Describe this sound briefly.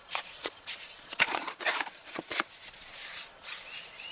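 Trowel scraping and slapping through wet Portland-cement mortar in a plastic mixing tub, in irregular strokes.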